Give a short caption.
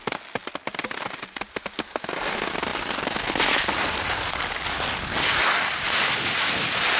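Cross-country skis and poles crunching and scraping over firm, frozen-crusted spring snow. Dense irregular crackling comes first.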